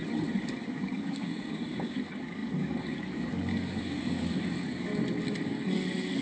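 Steady, muffled low underwater rumble of water noise against a dive camera's housing.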